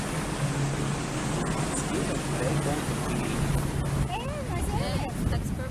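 A boat's motor running steadily under a constant rush of wind on the microphone and water. A voice rises and falls briefly about four and a half seconds in.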